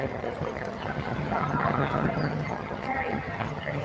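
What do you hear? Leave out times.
A horse cantering in a sand arena, its hoofbeats on the soft footing, with voices talking in the background.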